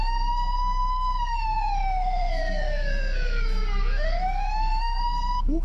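Wailing siren alarm played by a home-made anti-theft script. It rises in pitch over about two seconds, falls slowly for nearly three, starts rising again, then cuts off suddenly near the end as the script stops the alarm.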